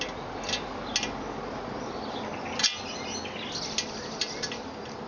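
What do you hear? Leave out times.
A pigeon cooing.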